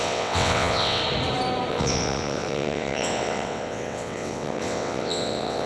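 A basketball bouncing on an indoor court, with two strong thuds about half a second and two seconds in, echoing in a large gym, with short high sneaker squeaks and voices around it.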